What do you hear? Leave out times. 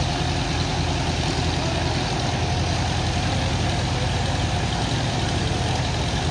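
Engine of a sand dredger pump running steadily under load, with the rushing of a high-pressure water jet and churning sand slurry being sucked up.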